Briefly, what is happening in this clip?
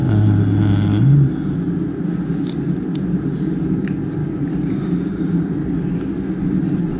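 A steady low hum runs throughout, with faint light clicks of a plastic key fob shell and its battery being handled and pressed together.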